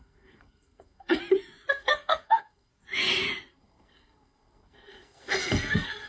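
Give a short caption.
A person laughing.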